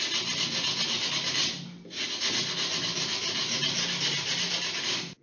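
Sandpaper rubbed by hand in quick back-and-forth strokes against the neck of an old copper candlestick, a dry scratching. It breaks off briefly about one and a half seconds in, starts again, and stops suddenly near the end.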